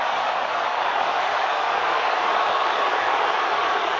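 Stadium crowd noise: a steady roar of many voices that does not rise or fall.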